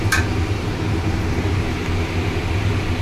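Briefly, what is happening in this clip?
A few sharp clinks of a metal spoon against an iron kadai.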